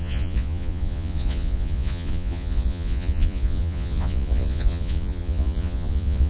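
A cat chewing and biting at a scrap of food, small irregular clicks and crackles over a steady low rumble.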